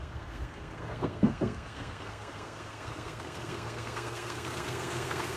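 Cabin motorboat running at speed and coming closer, its engine drone growing steadily louder through the second half over wind and water noise. About a second in, a brief loud sound of two or three quick falling notes.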